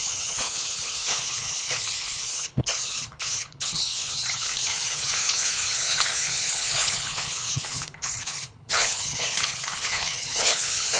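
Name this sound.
spray can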